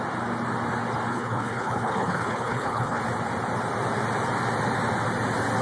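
Turbo Ace Matrix quadcopter's motors and propellers running steadily as it hovers low over the ground. The sound is an even rushing drone with a faint low hum.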